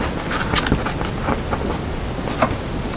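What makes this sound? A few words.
paper pages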